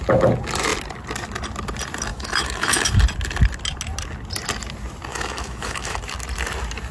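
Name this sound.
handling noise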